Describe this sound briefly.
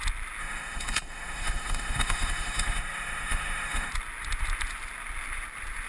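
Mountain bike riding a dirt singletrack, heard from a helmet-mounted camera: wind buffeting the microphone and an uneven rumble from the tyres and bike over the rough trail. A few sharp clacks as the bike jolts over bumps.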